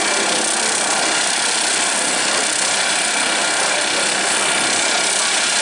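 Helicopter turbine engine running on the ground with the main rotor turning: a steady, even turbine whine and rush of air, with no change in pitch or level.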